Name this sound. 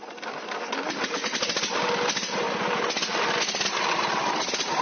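tiller engine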